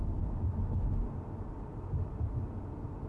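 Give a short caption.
A 2024 Volkswagen Golf R (Mk8) on the move: a low, uneven rumble of engine, tyre and wind noise.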